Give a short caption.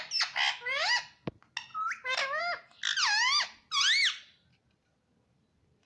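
Indian ringneck parakeet calling in quick bursts of rising and falling notes, facing its reflection in a small mirror.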